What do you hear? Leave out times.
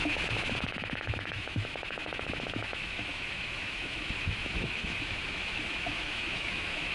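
Steady rain hiss over the nest webcam's microphone, with scattered single drop ticks.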